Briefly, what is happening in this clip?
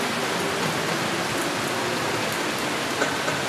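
A steady, even hiss of background noise, like rain falling.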